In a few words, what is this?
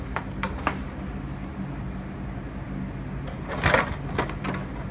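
hand tools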